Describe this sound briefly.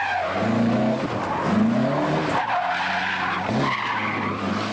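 Rally car engines revving hard, pitch rising and falling through gear changes as the cars slide through corners on loose dirt.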